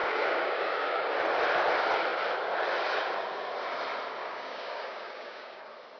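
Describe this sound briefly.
Jet airliner landing and passing close by.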